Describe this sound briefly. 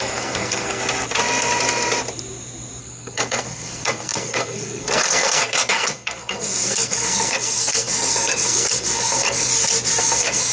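Canon PIXMA iP2770 inkjet printer printing a photo: the paper-feed and carriage motors whir and click as it starts.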